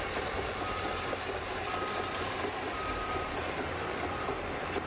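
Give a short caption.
Caterpillar crawler dozer reversing.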